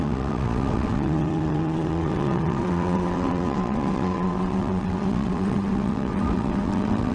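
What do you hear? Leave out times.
Caterham 270R's Ford Sigma four-cylinder engine under hard acceleration, heard from the open cockpit.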